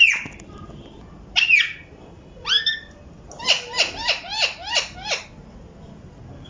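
Alexandrine parakeet calling: a few single short, sharp calls, then a quick run of about seven calls in a row about three and a half seconds in.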